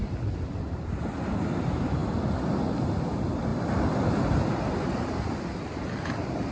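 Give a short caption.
Small sea waves breaking and washing up over a pebble beach.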